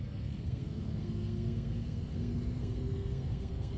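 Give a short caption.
Diesel bus engine and drivetrain heard from inside the passenger saloon, running steadily.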